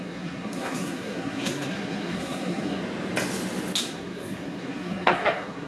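A metal measuring spoon and glass spice jars clinking and tapping as dry seasoning is measured out: about five short, light clinks spread apart, the loudest near the end. A steady low hum runs underneath.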